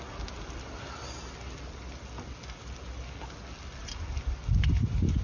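Two eggs frying in butter on a flat-top steel griddle: a steady sizzle with fine crackling pops. About four and a half seconds in, irregular low rumbling bursts come in, louder than the sizzle.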